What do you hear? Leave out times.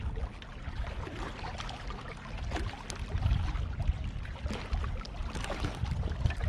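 Small waves lapping and trickling against shoreline rocks.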